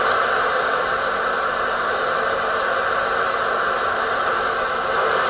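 CB radio receiver static from the speaker: a distant station's transmission cuts off just after the start, leaving a steady hiss of band noise with no station on the channel.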